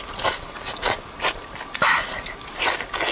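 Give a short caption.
Close-miked eating sounds: wet chewing, lip-smacking and sucking on sticky, sauce-covered meat, with many short smacks and clicks and quick breaths between mouthfuls.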